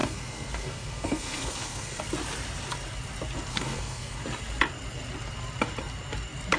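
Wooden spoon stirring coconut milk into fried chilli spice paste sizzling in a metal pot, with scattered light clicks and two sharper knocks about four and a half and six and a half seconds in.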